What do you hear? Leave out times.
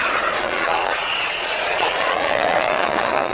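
Jet noise from a BAE Hawk making a low pass.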